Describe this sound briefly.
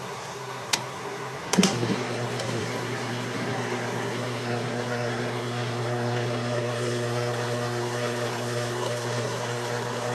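1986 Kenmore 60 Series direct-drive washer agitating a tub of rinse water, its motor hum mixed with sloshing.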